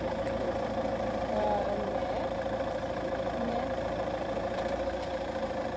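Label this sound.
car engine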